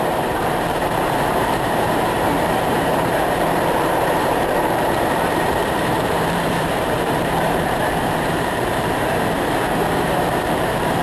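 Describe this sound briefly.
A train passing.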